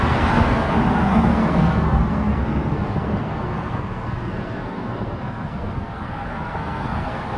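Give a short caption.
Street traffic: cars passing by one after another, each swelling and fading.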